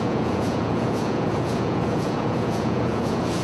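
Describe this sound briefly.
1932 Burmeister & Wain two-stroke stationary diesel engine running: a loud, steady mechanical clatter with a rapid, even beat.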